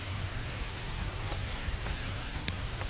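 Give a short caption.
Steady hiss and low hum of a 1940 film soundtrack, with a few faint clicks.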